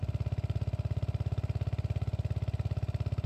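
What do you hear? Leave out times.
A small engine running steadily at a constant speed, loud and unvarying, with brief drops in level a few times.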